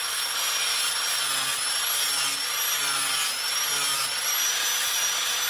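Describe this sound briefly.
Electric angle grinder with a flap disc grinding a steel knife blade. Its high motor whine dips in pitch each time it is pressed into the steel and rises again as the load eases, over a steady grinding hiss.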